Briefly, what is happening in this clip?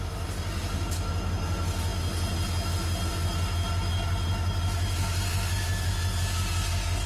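CSX diesel freight locomotives passing close by, with a loud, steady, deep pulsing engine rumble.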